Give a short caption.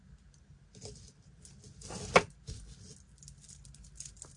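Costume jewellery being handled: faint clinks and small rattles of metal mesh chain necklaces.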